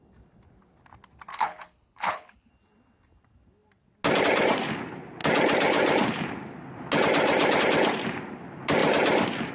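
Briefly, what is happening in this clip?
Browning M1919A4 belt-fed machine gun chambered in 7.62x54R firing fully automatic bursts.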